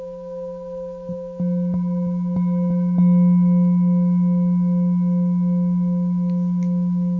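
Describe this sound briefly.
An 18.5 cm seven-metal singing bowl ringing with a steady low hum and a higher tone over it, with fainter overtones. The ring slowly fades.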